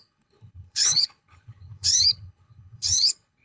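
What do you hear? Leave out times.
Olive-backed sunbird calling.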